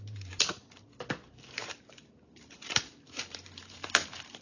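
Rustling and crinkling of bagged comic books and papers being handled: a string of short, sharp crackles and taps at uneven intervals.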